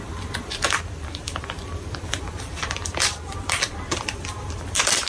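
Small clear plastic bag crinkling and crackling as fingers work foam microphone windscreens out of it, in scattered short crackles that grow busier near the end.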